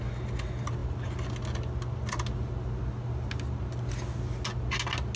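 Light clicks and taps from handling computer parts during disassembly: a few scattered, then a quicker cluster from about four seconds in. A steady low hum runs underneath.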